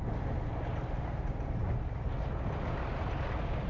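Wind rushing over the microphone of a moving Yamaha MT-15 motorcycle, with the bike's engine and road noise underneath: a steady rush with no letup.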